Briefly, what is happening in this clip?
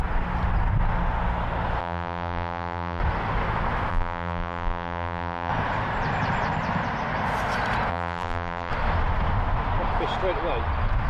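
Steady outdoor background noise with a low rumble, in keeping with traffic on a road running beside the pond.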